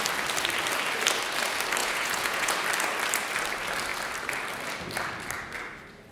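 Theatre audience applauding, the clapping dying away about five and a half seconds in.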